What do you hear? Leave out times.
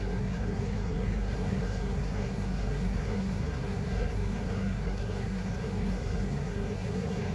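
7.3 IDI V8 diesel of a 1988 International S1654 wrecker tow truck running at steady highway cruise under tow load, heard from inside the cab as a constant loud drone with road rumble.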